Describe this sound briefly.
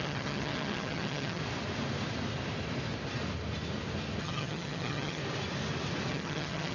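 Cars of a manifest freight train rolling past: steady noise of steel wheels running on the rails, even in level throughout.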